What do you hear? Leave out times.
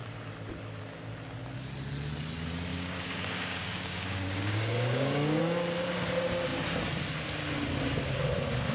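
BMW E60 M5 V10 engines running slowly past, one car after another: a steady engine note swells and fades as the first car goes by, with tyres hissing through standing water on the wet road.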